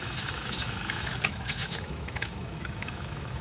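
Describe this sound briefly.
Radio-controlled Siku Control model truck pulling a lowboy trailer.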